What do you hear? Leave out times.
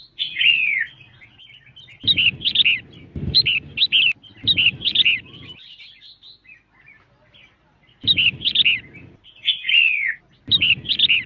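Female red-whiskered bulbul singing.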